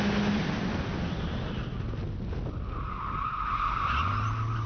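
Turbocharged Mitsubishi Lancer's 4G15 MIVEC engine pulling at steady revs, then off the throttle as the tyres squeal through a corner, then back on the throttle with the revs rising about three and a half seconds in.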